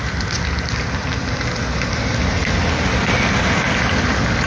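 Steady low outdoor rumble with light crackling, growing slightly louder, and two faint clicks, one a little past halfway and one near the end.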